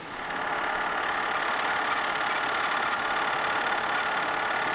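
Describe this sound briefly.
Ocean surf washing onto a beach, a steady rushing noise.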